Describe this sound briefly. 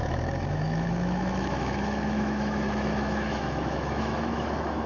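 Caterpillar D9H crawler dozer's diesel engine revving up and running at high speed as the machine travels.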